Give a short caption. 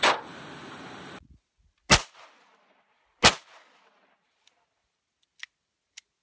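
Handgun shots.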